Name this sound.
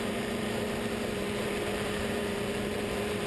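aircraft engine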